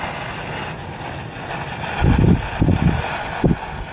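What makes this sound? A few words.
cutting torch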